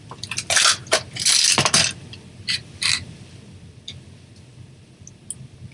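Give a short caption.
Small craft pieces being handled on a tabletop.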